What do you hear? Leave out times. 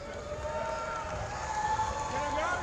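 Indistinct voices of people talking in a sports hall.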